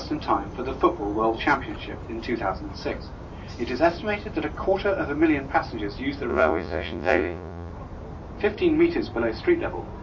Spreebogenpark, Berlin, Germany - Boat Ride On Spree
7 October, 11:06